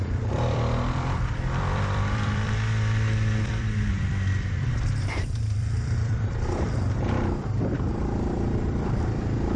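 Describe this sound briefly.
Suzuki KingQuad 4x4 ATV engine running under way.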